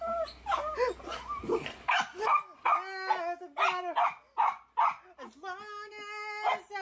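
Small white curly-coated dog barking in a quick series of short calls, about two or three a second, set off by its owner's singing.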